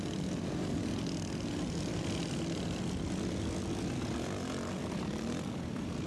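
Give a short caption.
Engines of ATVs and big lifted mud trucks running loudly and steadily.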